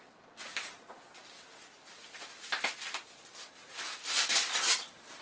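Plastic packing wrap crinkling and rustling in several short bursts as it is pulled out of a shipping box, loudest and longest about four to five seconds in.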